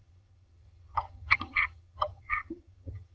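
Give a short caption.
Canada geese honking.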